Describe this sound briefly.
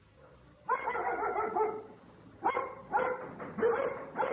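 A dog barking.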